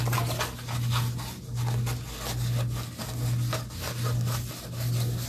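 Paper rustling and rubbing as a rolled print is handled, in scattered short scrapes. Under it runs a low hum that swells and fades a little more than once a second.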